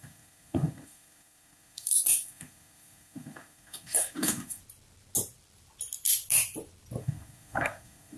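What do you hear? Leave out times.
Plastic Lego bricks clicking and snapping together as they are pressed on and handled by hand: irregular short sharp clicks, with a few louder snaps spread through.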